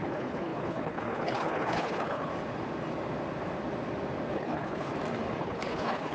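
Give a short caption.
Volvo EC380HR high-reach demolition excavator running steadily, its engine and hydraulics shifting in pitch as it works. A few sharp cracks and knocks of demolition break through.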